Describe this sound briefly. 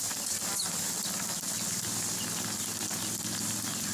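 Fish and taro-stem curry boiling hard in an aluminium pot over a wood fire, with scattered sharp pops and clicks from the boil and from a wooden spatula stirring against the pot.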